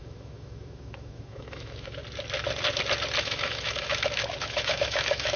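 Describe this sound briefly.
Close-up sounds of a clear plastic latte cup and its straw as the drink is sipped and the cup handled.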